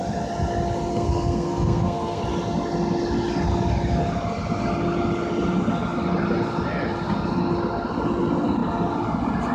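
Boat motor running steadily underway, a constant pitched hum over the rush of wind and water.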